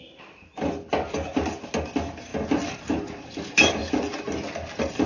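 A metal spoon stirring in a small stainless steel saucepan, mixing chutney powder into hot water. It scrapes and clinks against the sides in quick repeated strokes, about three a second, starting about a second in.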